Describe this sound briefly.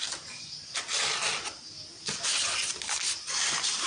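Hands working the drawer of a cardboard toy cash register: cardboard scraping and paper rustling in several short, irregular bursts with a few light clicks.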